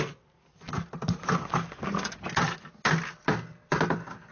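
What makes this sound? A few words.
hammer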